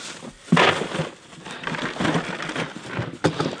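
Plastic bags crinkling and rustling as food is dug out of a plastic cooler. There is a sharp knock less than a second in, the loudest moment.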